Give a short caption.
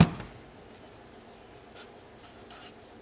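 Flat steel bars of 1084 and 15N20 clinking, sliding and scraping against each other and the metal bench top as they are shuffled and set down in stacks.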